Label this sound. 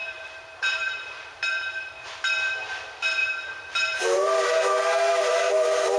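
train whistle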